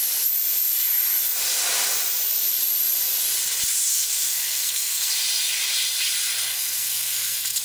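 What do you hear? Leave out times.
Compressed air hissing out of the refrigeration compressor's discharge line as its pressure is let off.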